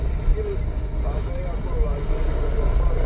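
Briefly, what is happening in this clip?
Car interior noise while driving: a steady low engine and road rumble heard from inside the cabin.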